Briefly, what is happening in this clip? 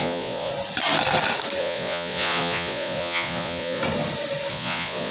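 Deep-fried rice pakoras being scooped out of hot oil with a wire skimmer in an aluminium kadai: scattered clicks and crackles.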